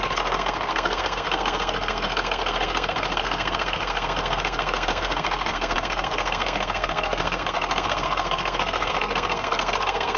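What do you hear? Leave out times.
Antique gasoline engine running steadily with a rapid, even beat.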